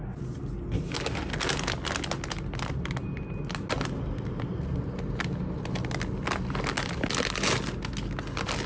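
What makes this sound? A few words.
chip bag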